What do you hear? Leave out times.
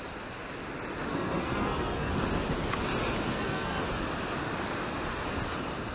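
Ocean waves breaking against a rock ledge and washing over it.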